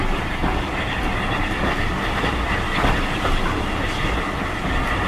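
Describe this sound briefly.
Train running along the track: a steady rolling rumble with occasional faint clicks of wheels over rail joints.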